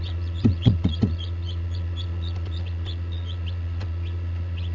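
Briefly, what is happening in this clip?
Newly hatched chicks peeping rapidly inside a Hovabator egg incubator, over the incubator's steady low hum.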